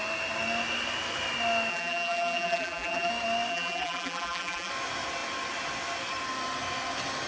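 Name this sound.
hand mixer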